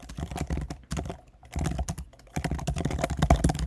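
Typing on a computer keyboard: a quick run of key clicks with short pauses between bursts.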